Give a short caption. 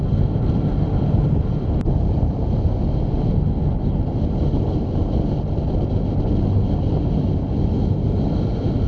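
Loud, steady wind rush over the microphone of a camera on a road bike descending at speed.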